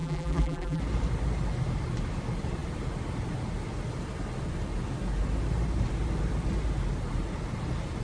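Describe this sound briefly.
Steady low rumble of a car driving on a snow-covered street, heard from inside the cabin: engine and tyres on packed snow.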